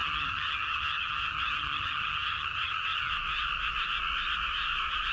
near frogs
愛知 豊田 frog